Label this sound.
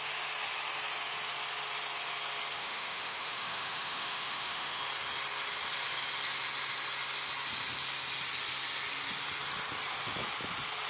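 power sander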